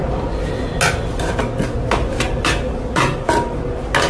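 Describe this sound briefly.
Steel trowel scraping and clinking as mortar is scooped off a metal mortar board and spread into the gap left by a removed floor tile.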